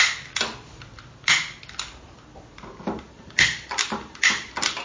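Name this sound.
kitchen knocks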